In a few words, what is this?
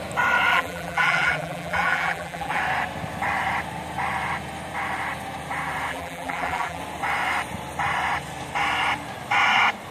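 wheel loader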